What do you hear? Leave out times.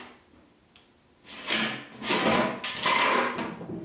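Masking tape being pulled off the roll and wrapped around a black sheet-metal stovepipe section to mark a cut line, in many short tearing bursts with pauses between.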